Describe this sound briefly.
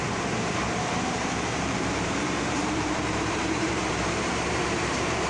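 MTR M-Train electric subway train heard from inside the car as it pulls out of an underground station and gathers speed: a steady rumble of wheels and running gear.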